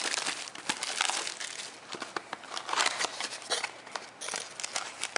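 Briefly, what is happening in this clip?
Crinkling and tearing of trading-card packaging as a Topps Finest mini box is opened: a run of rustles and many small sharp clicks.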